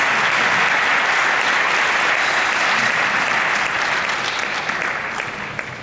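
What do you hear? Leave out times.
Audience applauding.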